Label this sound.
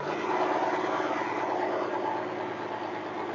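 forklift engine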